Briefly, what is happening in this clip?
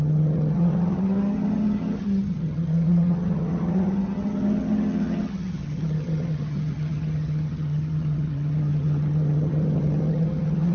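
Mitsubishi Lancer Evo's turbocharged four-cylinder engine pulling hard through the gears, heard from inside the cabin.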